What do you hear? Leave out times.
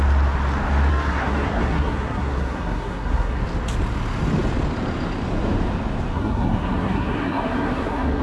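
Town street traffic: several cars pass one after another, their low engine and tyre rumble swelling and fading over a steady background of street noise.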